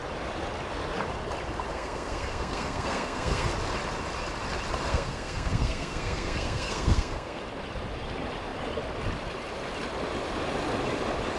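Wind buffeting the microphone over the wash of sea waves, with stronger gusts of low rumble around the middle.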